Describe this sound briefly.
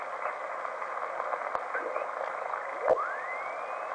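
Icom IC-706MKIIG transceiver receiving LSB on the 80 m band while its VFO is being tuned: steady band hiss through the narrow single-sideband filter.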